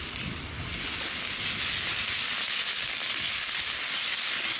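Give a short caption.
Sausages sizzling in a frying pan over campfire embers.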